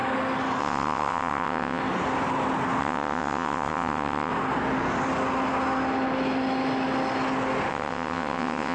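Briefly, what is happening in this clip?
2TE25KM two-section diesel locomotive hauling a freight train, its diesel engines giving a steady drone that holds one pitch, over a continuous rushing noise, as the train approaches.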